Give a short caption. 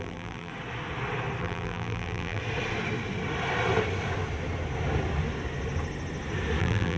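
Jet engines of a J-AIR Embraer regional jet rolling out on the runway just after touchdown.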